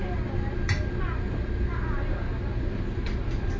Taipei, Taiwan - MRT trains
inside the MRT train, from Guting to Dingxi, Sony PCM D50 + Soundman OKM II